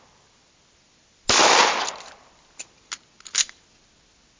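A single 9mm pistol shot from a Glock 19 about one and a half seconds in, its report echoing away over about a second. A few faint clicks and one sharper click follow. The fading echo of the previous shot is heard at the very start.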